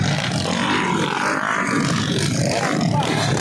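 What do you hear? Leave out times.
Several dirt bike engines revving and running together as the bikes labour through deep mud, with pitch rising and falling as riders work the throttle.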